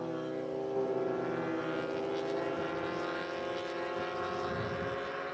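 A motor vehicle engine running with a steady drone. Its pitch dips slightly at the start and then holds level, while a rushing hiss builds from about one and a half seconds in.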